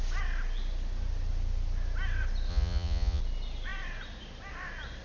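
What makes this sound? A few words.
crow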